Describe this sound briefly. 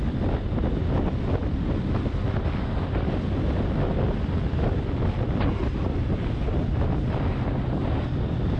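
Motorcycle engine running steadily at cruising speed.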